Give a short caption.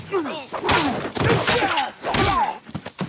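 Close-quarters fight: a wooden staff lands a rapid series of hard hits and thuds, mixed with men's short grunts and yells.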